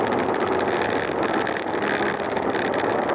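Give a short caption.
Road and wind noise inside the cabin of a Porsche Boxster S (987) slowing down from speed. The mid-mounted flat-six is heard only faintly beneath the steady rush.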